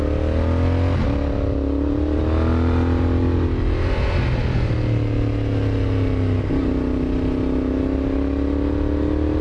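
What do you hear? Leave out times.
Yamaha Tracer 7's 689 cc parallel-twin engine running through a GPR aftermarket exhaust while riding. It accelerates through the gears: the revs climb and drop sharply at each quick gear change, several times over, with slower falls where the bike eases off.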